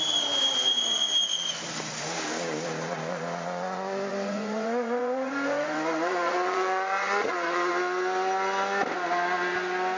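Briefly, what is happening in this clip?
Hillclimb race car engine revving hard as it passes and climbs away, its pitch climbing and dropping again and again with the gear changes.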